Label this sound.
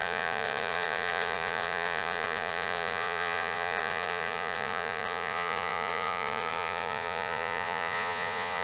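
engine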